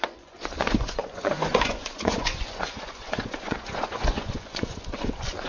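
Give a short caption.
Fat-tyre folding e-bike clattering over rough, rocky ground: tyres crunching on stones and the bike knocking and rattling in quick, irregular impacts.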